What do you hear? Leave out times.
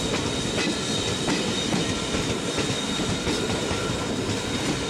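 Indian Railways passenger train running, heard from aboard the coach: a steady rumble with the wheels clacking over rail joints, and a thin, high wheel squeal that comes and goes.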